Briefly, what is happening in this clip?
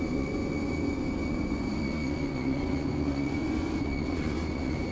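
Stadium Super Truck's engine running hard, heard from inside the cab.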